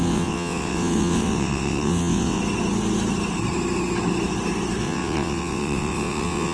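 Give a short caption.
JCB 3DX backhoe loader's diesel engine running steadily under hydraulic load as the backhoe digs and swings soil.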